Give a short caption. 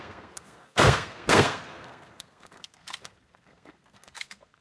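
Gunshots in a 3-gun stage.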